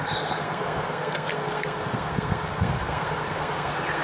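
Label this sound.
bird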